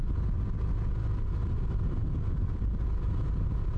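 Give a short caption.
Motor aboard a small outrigger fishing boat running steadily, a loud, even drone with a thin constant hum above it.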